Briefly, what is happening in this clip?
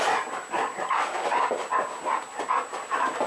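A golden retriever and a ferret at play.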